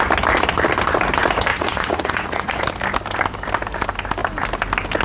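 A dense, irregular patter of sharp taps and clicks, several a second.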